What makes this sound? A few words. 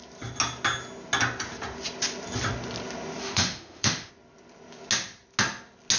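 blacksmith hammer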